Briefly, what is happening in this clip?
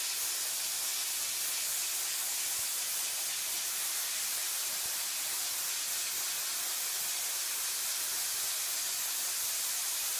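High-pressure saturated steam, at about 120 psi, blowing off from a gasification boiler through a half-inch valve and line as a loud, steady hiss.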